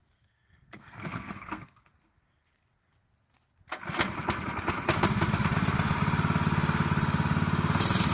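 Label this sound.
boat engine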